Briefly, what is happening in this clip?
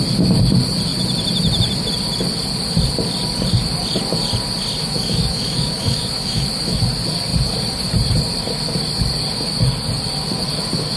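Night insects chirring in a steady high trill.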